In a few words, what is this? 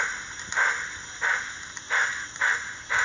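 model steam locomotive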